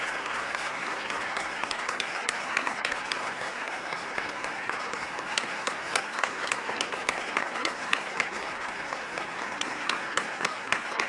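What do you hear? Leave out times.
Audience applauding steadily in a hall.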